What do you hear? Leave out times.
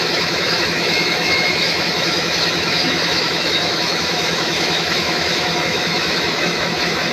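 Sawmill band saw running and cutting through a teak log, a loud, steady mechanical sawing noise.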